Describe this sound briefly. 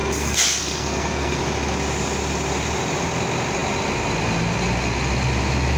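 Subway vacuum train's machinery running in a steady, loud drone beside the platform.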